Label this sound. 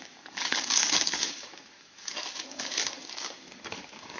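plastic wrapping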